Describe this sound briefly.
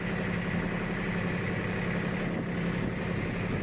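Motorboat engine running steadily with a low hum, heard from aboard.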